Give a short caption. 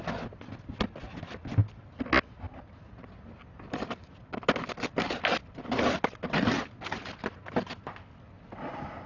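Cardboard fireworks-cake box being handled and unwrapped by hand: the box knocking and scraping on the floor, with cardboard and paper wrapping crinkling and tearing in short bursts and sharp clicks.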